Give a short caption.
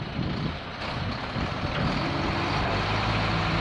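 Diesel engine of an International medium-duty dump truck running as the truck pulls up.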